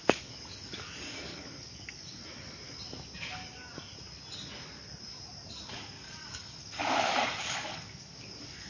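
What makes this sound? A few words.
cast net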